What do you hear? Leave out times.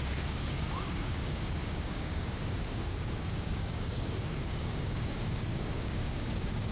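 Diesel locomotive hauling a passenger train, engine working with a deep, steady rumble under a broad rushing noise as it approaches.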